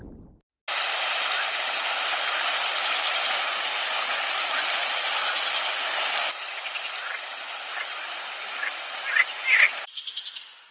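Frogs calling outdoors: a dense, steady chorus hiss, with a few louder calls over it near the end. In the last second or so it gives way to closer, rapid pulsed frog trills.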